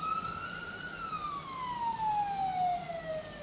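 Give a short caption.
Emergency siren sounding a slow wail.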